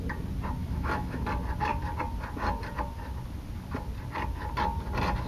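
Rust and grime being scraped off a corroded caliper slide with a small hand tool: a run of short, irregular scratching strokes.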